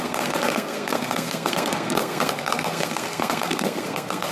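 Fireworks display: aerial shells bursting in a rapid, irregular run of crackles and pops.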